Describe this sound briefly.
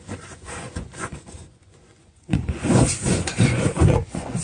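Gloved hands fitting a new headlight bulb into the headlight housing and putting the dust cover back on: scattered plastic clicks and knocks.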